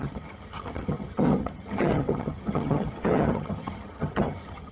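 About four dull knocks and thumps, a second or so apart, from the wooden bed and cabinet of a beauty machine as a person is pushed onto it, with faint handling noise between them.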